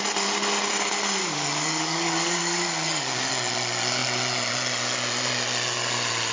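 Dodge Ram pickup's Cummins turbo-diesel engine running at full throttle while pulling a weight sled. Its note drops in two steps, about one and about two and a half seconds in, then holds steady under load.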